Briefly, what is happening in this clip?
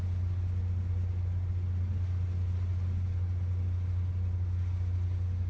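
Steady low drone of a passenger ferry's engines, heard on board.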